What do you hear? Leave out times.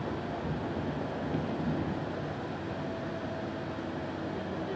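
Interior ride noise of a moving Solaris Urbino 18 articulated city bus: a steady rumble of engine and tyres heard from a passenger seat.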